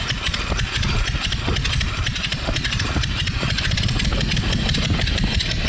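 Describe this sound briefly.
Verner 3V three-cylinder radial aircraft engine running with an even, rapid firing beat.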